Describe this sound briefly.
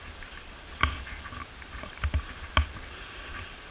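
Irregular knocks and light rattles of a body-mounted GoPro in its housing, jolted as the wearer walks, over a low rumble of wind and handling noise on the microphone.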